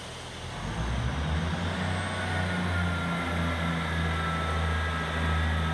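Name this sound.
diesel train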